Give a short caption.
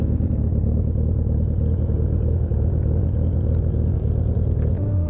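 Suzuki Hayabusa's inline-four engine running at low revs as the bike rolls away.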